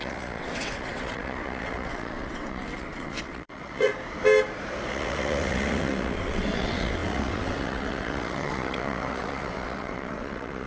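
A car horn gives two short toots about half a second apart, a friendly greeting to someone on the pavement. The car then drives past over steady street traffic noise.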